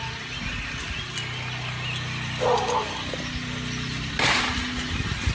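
Two loud, sharp knocks about a second and a half apart, over a steady low hum.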